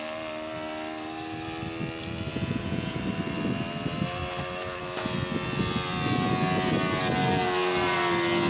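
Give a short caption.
Saito 82 four-stroke glow engine of a radio-controlled Super Decathlon model airplane running in flight, turning a 13x6 propeller at high revs.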